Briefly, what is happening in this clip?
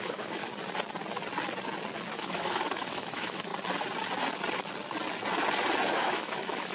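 Erickson S-64 Air-Crane heavy-lift helicopter hovering low over water, its twin turbine engines and rotor running with a steady high whine over a roar that swells at times. It is drawing water up through its dangling snorkel hose to refill its tank.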